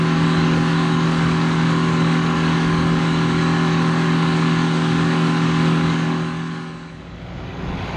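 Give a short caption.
Oliver 1950 tractor's Detroit Diesel two-stroke engine running steadily under load at a constant working speed.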